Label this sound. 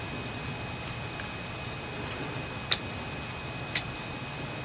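pistol parts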